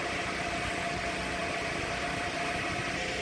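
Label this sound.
fire engine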